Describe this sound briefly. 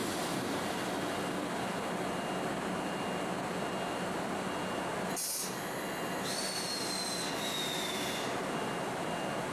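EF64 1000-series electric locomotive standing with its auxiliary machinery running.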